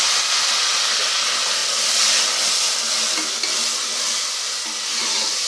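Onion and garlic-ginger masala in hot ghee in an aluminium pot, sizzling and hissing hard with a splash of water just added and steam rising, easing off a little toward the end.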